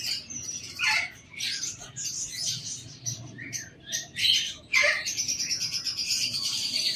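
Caged lovebirds chirping and giving sharp, high calls, with a rapid run of chattering over the last two seconds or so.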